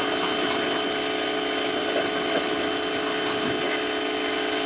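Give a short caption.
Pressure washer running steadily, a constant mechanical hum under the hiss of the high-pressure water spray hitting the wooden fence boards.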